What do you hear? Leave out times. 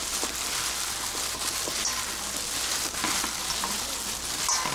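Hands in thin plastic gloves mixing chicken laab in a stainless steel bowl: a steady crinkling rustle of gloves and food, with a few sharp clicks against the bowl.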